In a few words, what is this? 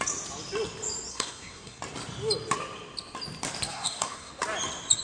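badminton racket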